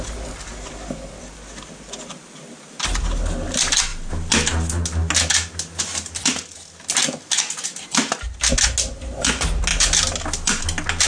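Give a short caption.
Plastic toy guns clicking and clacking as they are handled and worked.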